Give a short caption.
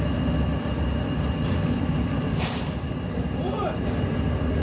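Steady machine drone of a plate-moulding press and its running motor.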